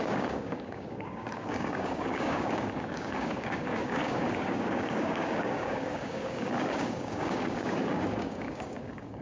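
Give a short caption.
Dry dog food poured from a plastic sack onto a concrete floor, with the sack rustling and kibble rattling, while several large dogs eat from the pile.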